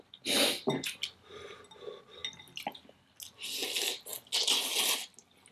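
Noodles being slurped and chewed, with two long slurps, one about half a second in and a longer one around four to five seconds in, and small utensil clinks against a bowl in between.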